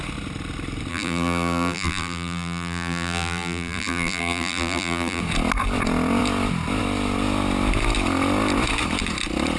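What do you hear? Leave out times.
Dirt bike engine revving up and falling back again and again as it rides a rough trail, with short knocks and clatter from the bike over bumps.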